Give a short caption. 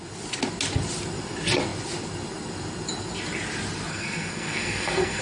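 A steel spoon clinking against a glass dessert bowl, with kitchenware being set down: a series of separate sharp clinks and knocks.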